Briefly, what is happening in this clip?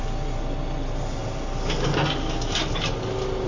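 JCB backhoe loader's engine running from inside the cab while the electro-hydraulic controls lift the front shovel and reposition the machine.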